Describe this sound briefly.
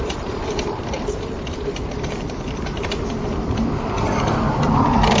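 Bicycle freewheel hub ticking rapidly as the bike coasts, over steady street and traffic noise.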